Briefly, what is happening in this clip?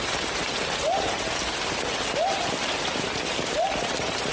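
Steady rain falling.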